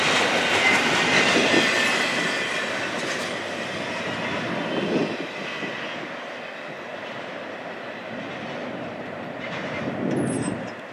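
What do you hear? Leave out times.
Double-stack intermodal container cars rolling past, steel wheels clicking over the rail joints with a thin squeal.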